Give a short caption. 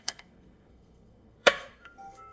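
Dishes and cookware clattering as they are handled: a string of knocks, clinks and scrapes with short pauses between.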